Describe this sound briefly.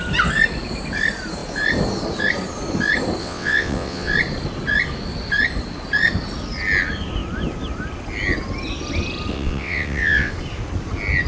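Recorded calls of wild toucans, one species after another.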